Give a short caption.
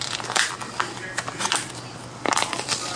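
Clear plastic packaging bag crinkling as it is handled and opened by hand.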